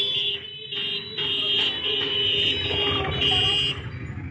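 A vehicle horn sounding in several long, shrill blasts with short breaks, stopping about four seconds in, over street traffic noise.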